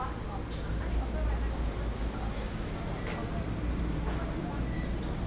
Walking in the Old market and community, traffic sound